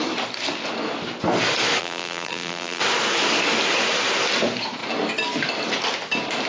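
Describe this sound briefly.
Metal tongs tossing a Caesar salad with croutons in a glass bowl: rustling, crunching leaves and croutons, with clinks of the tongs against the glass.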